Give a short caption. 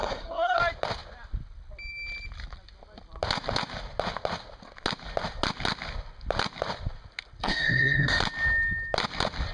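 Handgun fire on a practical-shooting stage.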